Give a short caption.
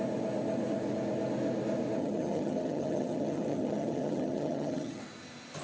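Steel-profile roll-forming line running, a steady machine hum with one strong tone, and a few faint clicks.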